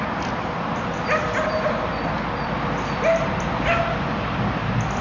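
A dog giving short, high barks and yips, several in a row, roughly one every second.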